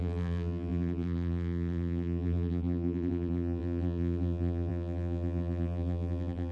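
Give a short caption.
Adventure motorcycle engine under way, its note rising and falling again and again with throttle and gear changes over a steady rushing noise.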